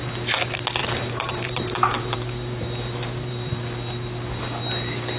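A quick run of sharp clicks and clatters in the first half, over a steady low hum and a thin, steady high whine.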